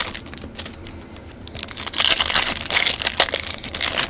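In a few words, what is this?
foil wrapper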